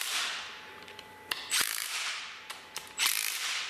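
Sharp metallic clicks, three or four about a second apart, each fading off over about a second: the Suzuki rear differential with a Powertrax Lock Right locker being turned by hand, the locker ratcheting.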